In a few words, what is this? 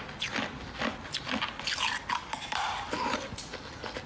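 ice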